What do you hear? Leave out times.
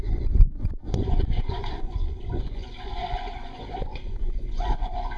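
Pool water heard through a submerged camera: a loud, muffled rushing and gurgling of moving water and bubbles as a child swims along the bottom.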